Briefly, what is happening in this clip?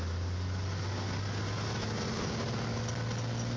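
Cessna 185 amphibian's piston engine and propeller heard from inside the cockpit while taxiing, the engine note stepping up and down with the throttle.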